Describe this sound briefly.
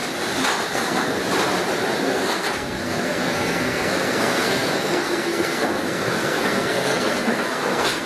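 Freight train of bogie hopper wagons passing close by: a steady rolling rumble of wheels on rail, with irregular clacks as the wheels run over the track.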